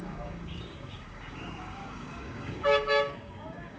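A vehicle horn gives two short toots in quick succession about three seconds in, over steady street traffic and voices.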